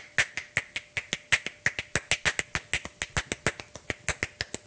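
Finger snapping with both hands, a quick uneven run of sharp snaps at about six a second, some louder than others.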